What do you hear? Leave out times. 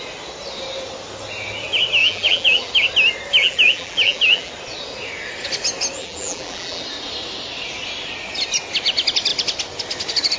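Birds singing.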